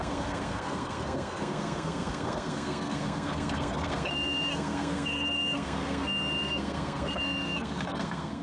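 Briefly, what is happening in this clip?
Kubota SVL75-2 compact track loader's turbocharged four-cylinder Kubota V3800 diesel running steadily as the machine drives around.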